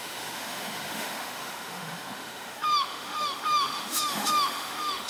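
Surf washing steadily; from about two and a half seconds in, a run of short, repeated gull-like calls, a few a second, with a few sharp clicks among them.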